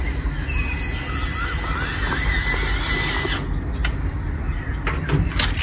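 Electric motor and geared drivetrain of a Traxxas TRX-4MT RC monster truck whining faintly as it drives, cutting off suddenly about three and a half seconds in when the truck stops. A bird chirps in the background.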